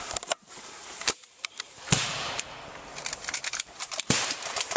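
Airsoft gunfire: scattered sharp clicks and snaps of airsoft guns firing and BBs striking, with two louder cracks about two seconds and four seconds in.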